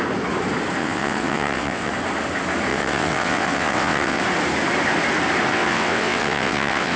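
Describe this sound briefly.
Maize sheller running at work: a loud, steady mechanical din of the threshing drum and cob elevator, with cobs and shelled kernels rattling through the machine.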